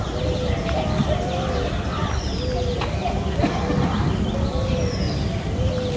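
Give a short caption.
Birds calling faintly over steady outdoor background noise.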